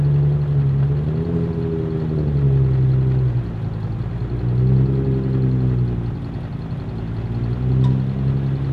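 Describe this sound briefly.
Nissan 350Z's V6 engine running through an aftermarket exhaust, with the throttle blipped over and over.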